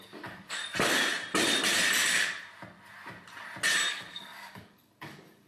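A barbell loaded to 135 lb with bumper plates dropped from the front rack onto the platform: a heavy thud about half a second in, then a bounce with the bar and plates rattling. A sharper metal clank follows about three and a half seconds in as the bar is handled on the floor.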